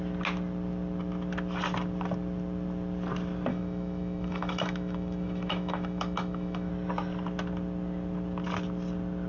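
Plastic embossing folders being flipped through and shifted in a plastic storage rack: scattered light clicks and short rustles, the sharpest about half a second in, over a steady low hum.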